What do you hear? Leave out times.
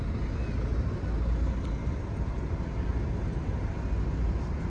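Steady city street background noise: a continuous traffic-like rumble with no single distinct event.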